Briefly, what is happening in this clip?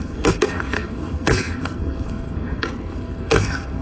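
A metal spoon knocking and clinking against a stainless steel cooking pot while stirring: about a dozen sharp, irregular clinks.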